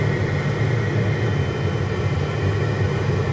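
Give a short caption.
Cabin noise of a Piper JetProp in flight: the steady drone of its Pratt & Whitney PT6A turboprop engine and propeller, mixed with airflow noise, heard from inside the cabin.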